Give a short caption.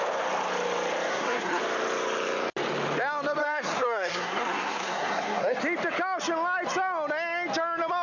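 IMCA Hobby Stock race cars running laps on a dirt oval, their engines revving up and falling off in repeated swells as they go through the turns and pass. The sound is loud throughout.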